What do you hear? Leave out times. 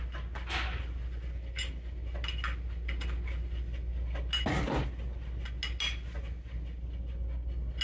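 Small metal hand tools and carburetor parts clicking and clinking as a Ford 8N tractor carburetor is reassembled on a desk.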